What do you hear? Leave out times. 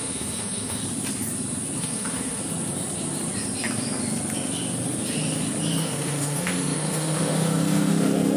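Steady high-pitched chirring of insects with scattered bird chirps.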